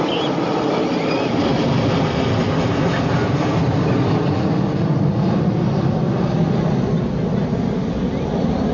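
B-2 Spirit stealth bomber flying over, its four turbofan jet engines making a loud, deep, steady rumble. The rumble swells through the middle and eases slightly near the end.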